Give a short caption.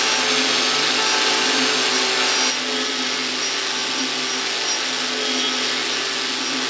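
An angle grinder fitted with a Graff Speedcutter carbide-toothed disc runs steadily while cutting along wooden spoke stock on a copy lathe. The disc's teeth have been ground flat.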